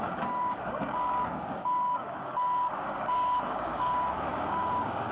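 Heavy-equipment backup alarm beeping at one steady pitch, about three beeps every two seconds, over the running of road-building machinery.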